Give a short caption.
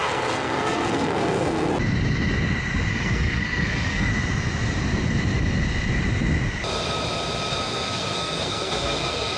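Fighter jet engines in a run of short clips, the sound changing abruptly several times.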